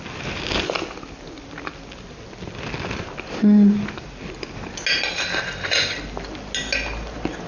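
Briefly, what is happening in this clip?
Knife and fork clinking and scraping on a porcelain plate as a portion of mashed sweet potato and ground beef is cut. The strokes come scattered.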